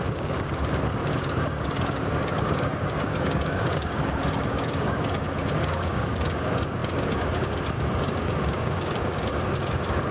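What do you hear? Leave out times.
Several antique farm tractor engines running at low speed as they drive past close by: a loud, steady low rumble with rapid firing pulses.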